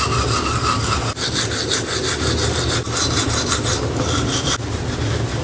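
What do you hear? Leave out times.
Manual toothbrush scrubbing teeth with gritty charcoal whitening powder.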